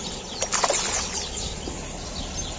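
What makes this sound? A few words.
fish splash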